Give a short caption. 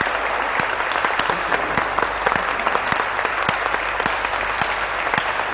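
Audience applause in a large hall, breaking out just as the last piano chord dies away and going on at a steady level, with single claps standing out.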